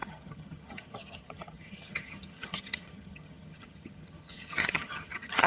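Hardcover picture book being opened and its pages turned by hand: faint scattered taps and paper rustles, with a louder rustle of a page turning about five seconds in.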